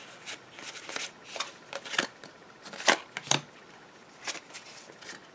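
Pokémon trading cards being flicked through in the hands and set down, a run of light snaps and slides, the sharpest a little after two and a half seconds in.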